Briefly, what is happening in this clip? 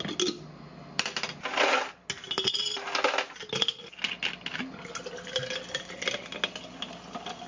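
Ice cubes clinking and clattering in a plastic bottle while a cold drink is made.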